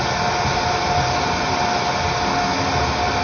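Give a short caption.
Small battery-powered bubble machine's fan motor running steadily: a constant whirring hiss with a thin, steady whine.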